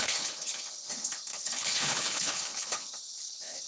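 Toro riding mower's V70 vertical-shaft engine being pull-started from cold: the recoil starter is yanked twice, cranking the engine in a short clattering burst, then a longer one about a second later as the engine fires.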